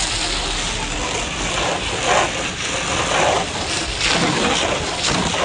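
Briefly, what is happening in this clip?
Garden hose spraying water into a hard plastic tub, the water hissing and splashing against the plastic and the puddle in the bottom as the tub is rinsed out.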